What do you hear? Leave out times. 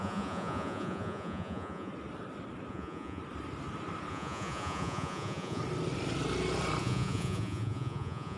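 Street traffic.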